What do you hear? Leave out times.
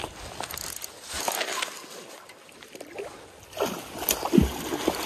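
Shallow stream water running over a riffle.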